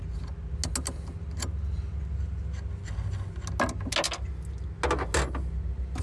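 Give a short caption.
Wrench clicking and clinking on a car battery's cable-clamp nut as the battery cable is loosened and disconnected, in scattered sharp metal clicks, over a steady low rumble.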